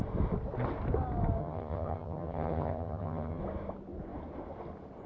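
River water sloshing and lapping against a camera held at the surface as a pit bull swims beside it, muffled and close. It eases off a little toward the end.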